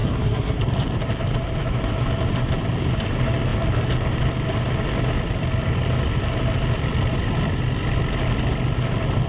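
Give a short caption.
Harley-Davidson V-twin engine running steadily at cruising speed under the rider, with wind rushing past.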